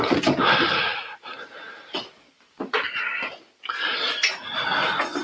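Studio lighting gear being handled and moved: rustling and scraping with a few light knocks and clicks, pausing briefly twice.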